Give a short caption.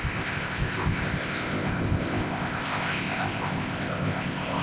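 Small air-cooled gasoline engine running steadily, driving a large circular ice saw through lake ice, with a hiss from the blade cutting the ice.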